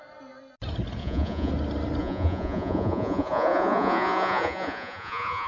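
Ford Mustang revving hard while spinning its rear tyres and sliding sideways in a burnout. The engine cuts in suddenly about a second in, sweeps up and down in pitch, and the tyres give a high squeal near the end.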